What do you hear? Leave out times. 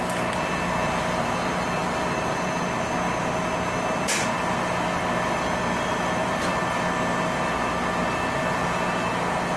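A steady electrical hum holding several fixed tones, with three short sharp clicks.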